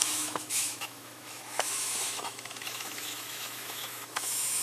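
Pencil scratching across a sketch-pad page, drawing straight lines in several separate strokes of up to about a second each, with a few light ticks of the lead touching down.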